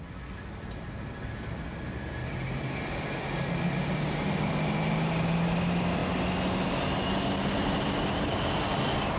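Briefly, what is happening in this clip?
1966 Chevy Biscayne's 396 big-block V8, its exhaust just blown clear, accelerating hard from inside the cabin.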